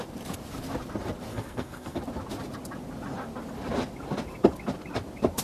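Peat moss and perlite potting mix poured from a plastic tub and then spread by hand over a garden bed: faint rustling and scraping with scattered light ticks, a few sharper ones in the second half.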